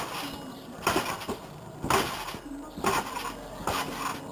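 A garden trampoline being bounced on: the mat and its springs give a sharp thump and metallic clank with each landing, about once a second.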